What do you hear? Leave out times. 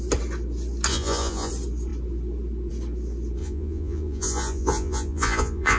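Sourdough bread dough being scraped and worked out of a metal stand-mixer bowl onto a floured board: intermittent scraping and rubbing against the bowl.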